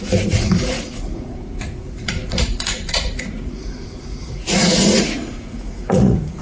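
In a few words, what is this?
hand plane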